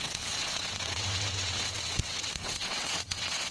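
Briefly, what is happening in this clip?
Stick welding arc crackling steadily as a bead is run, with a few momentary breaks in the arc.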